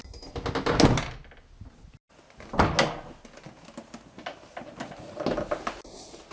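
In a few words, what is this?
door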